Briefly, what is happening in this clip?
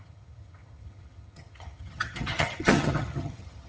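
Rattling and knocks as a cat jumps off a metal curtain rod.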